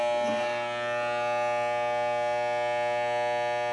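Corded electric hair clippers running with a steady, even buzz.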